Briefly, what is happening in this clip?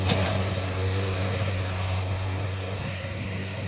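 Hitachi hydraulic excavator's diesel engine running steadily while the bucket works loose soil.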